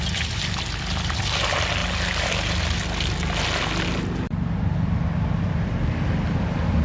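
Water poured from a pot splashes steadily onto a slaughtered rooster in a metal basin for about four seconds, then stops abruptly. A steady low rumble remains afterwards.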